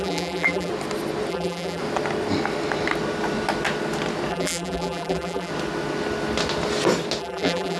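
Irregular small clicks and taps as a white plastic junction box and its cable connectors are handled, the loudest late on, over a steady low hum.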